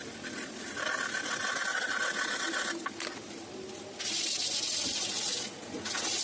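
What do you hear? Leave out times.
Pencil rubbing and scratching on paper.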